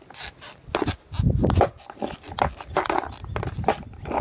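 Sneakers scuffing and sliding on a skateboard's grip tape while the board shifts on asphalt, giving short, irregular scrapes and knocks.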